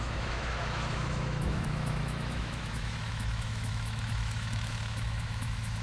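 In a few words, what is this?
wind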